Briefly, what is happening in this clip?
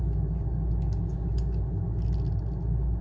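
A steady low rumble of background noise, with a few faint, scattered clicks as a waiter's corkscrew is twisted into a wine bottle's cork.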